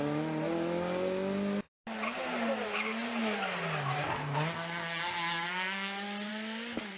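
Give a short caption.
Rally car engines in a hairpin. First one pulls away with rising revs.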